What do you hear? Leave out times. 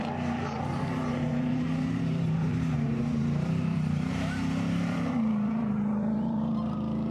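Off-road race truck's engine running hard under load through deep mud, its pitch rising and falling with the throttle, with tyre and mud noise beneath.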